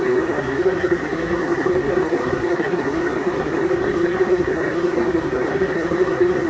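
Manual metal lathe running steadily under power feed, turning a taper with a taper attachment: an even mechanical hum with one held tone, unchanging throughout.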